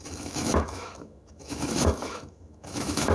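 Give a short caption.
Kitchen knife slicing a head of cabbage into thin shreds on a board, one cut after another.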